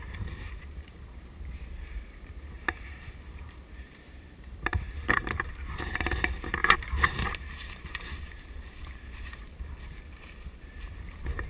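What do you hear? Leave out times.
Airsoft rifle firing on full-auto in rapid bursts.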